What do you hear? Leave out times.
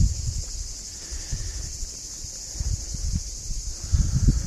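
A steady high-pitched chorus of insects shrilling in the summer forest, with irregular low thumps of footsteps on the road underneath.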